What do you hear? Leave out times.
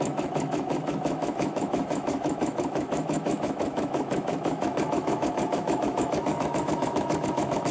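Garudan sewing and embroidery machine stitching an embroidery design: the needle runs in a fast, even chatter of stitches over the steady whine of the motor.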